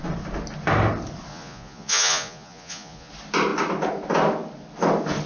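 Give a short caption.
Irregular knocks, clicks and metallic clatter as the sheet-steel back panel of an electric cooker is worked loose and lifted off.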